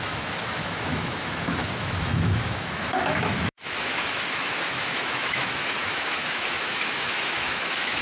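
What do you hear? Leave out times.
Heavy rain falling steadily on the ground and foliage, a dense even hiss.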